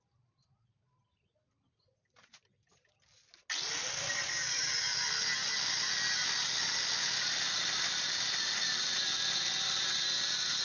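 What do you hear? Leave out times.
Angle grinder cutting steel at the rear of a motorcycle frame.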